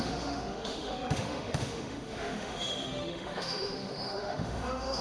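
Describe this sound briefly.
A basketball bouncing and dribbling on an indoor court during play, with short high shoe squeaks and players' voices in a large, echoing hall.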